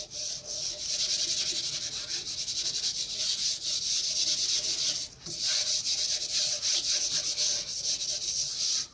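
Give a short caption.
Hands rubbing soft pastel into paper, blending the background with quick back-and-forth strokes.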